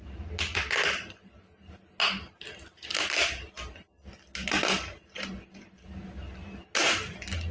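Stiff glossy PVC ID-card sheet being flexed and handled, its plastic crackling in about five loud bursts with softer rustling between them.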